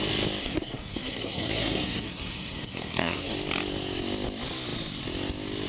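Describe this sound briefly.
2011 KTM 450SX four-stroke single-cylinder motocross engine being ridden hard, its revs rising and falling again and again with the throttle. A loud rush of noise runs over it throughout.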